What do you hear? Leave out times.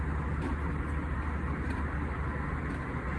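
Steady cabin noise of a jet airliner in flight: the even rush of engines and airflow, with a deep low drone underneath.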